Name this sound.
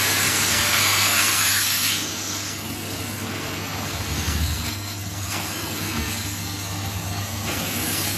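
vacuum cleaner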